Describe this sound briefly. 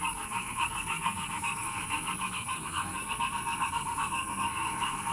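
Dense chorus of many frogs calling together after rain: a continuous, even din of rapid pulsing calls, with a thin steady high whine above it.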